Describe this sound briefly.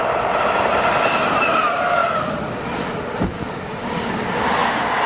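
Freight train running through at speed.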